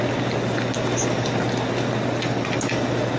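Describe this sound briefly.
A dog eating kibble from a bowl: faint, scattered crunches and clicks of chewing, a few of them a little sharper, over a low room hum.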